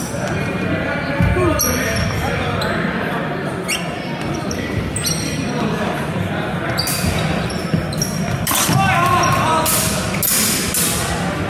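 Steel longsword training blades clashing in a fencing bout: a handful of sharp, ringing impacts, the loudest about nine and ten and a half seconds in. Under them, hall chatter echoing in a large gym.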